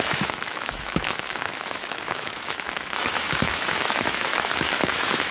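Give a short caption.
Heavy rain pouring down, a dense patter with many sharp individual drop hits close by; its sound shifts a few times as the scene changes.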